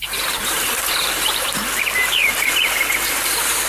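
Steady rushing wind and road noise from riding along a dirt road on a two-wheeler, with a few short bird chirps about two to three seconds in.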